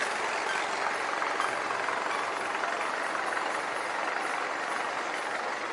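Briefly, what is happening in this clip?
Wooden river tour boat's engine running, loud and steady, while the boat is under way.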